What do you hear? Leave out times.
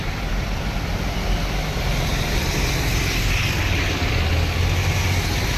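Road traffic moving slowly through a flooded street: engines rumbling and tyres swishing through standing water.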